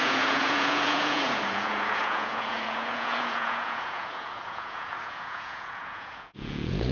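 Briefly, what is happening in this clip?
Infiniti Q60S 3.0 twin-turbo V6 accelerating hard through a custom valved 63 mm exhaust, revving up with two upshifts and fading as the car drives off, the first run in the exhaust's quiet mode.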